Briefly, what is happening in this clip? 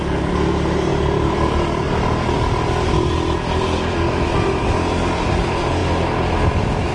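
A motor vehicle's engine running steadily.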